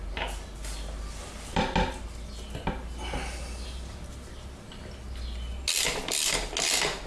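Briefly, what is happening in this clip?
Hand socket ratchet clicking in several quick runs, with clinks of metal, as the bolts holding a tractor front wheel rim to its hub are tightened.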